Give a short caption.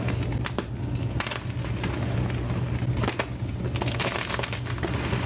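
Blocks of plain white and blue-dyed gym chalk crushed and crumbled in bare hands: continuous dry, gritty crunching broken by irregular sharp snaps as pieces break, over a low steady hum.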